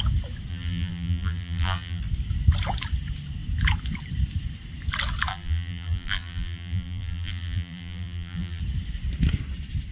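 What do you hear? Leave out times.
Waterside night ambience: a steady high-pitched insect trill over a low rumble, with scattered short water splashes and drips.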